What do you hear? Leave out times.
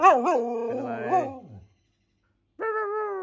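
A dog howling.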